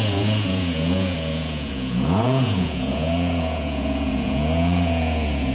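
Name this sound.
rally car engine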